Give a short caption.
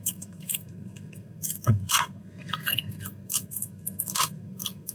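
Razor blade and metal pry tool chipping the cracked, laser-loosened rear glass off an iPhone X: irregular sharp clicks and crackles as glass pieces snap and scrape away, over a low steady hum.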